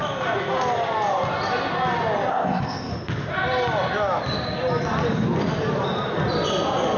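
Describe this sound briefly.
Basketball game in a gym: a ball bouncing on the hardwood court and sharp knocks of play, under many overlapping voices of players and spectators calling out, all echoing in the large hall.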